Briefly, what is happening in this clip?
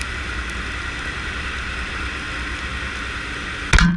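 Steady underwater hiss.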